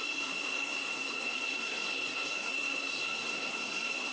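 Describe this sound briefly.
Thameslink Class 700 electric multiple unit approaching and running along the platform.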